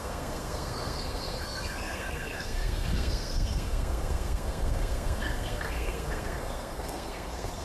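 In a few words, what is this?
birds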